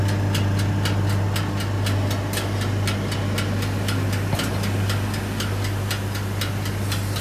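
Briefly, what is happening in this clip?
Rapid, even ticking of an electric oven's mechanical timer over a low, steady hum.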